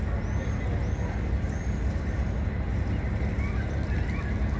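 Boat engine idling with a steady low rumble, and four short, high chirps of a bird in the first half.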